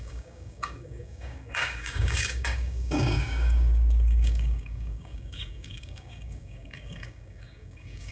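A cat crunching dry kibble, with faint, quick, irregular crunches through the second half. In the first half come a few sharp clatters and knocks, the loudest about one and a half seconds in.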